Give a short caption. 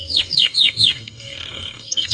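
Domestic canary singing long rolling trills of very fast repeated notes, phrase after phrase.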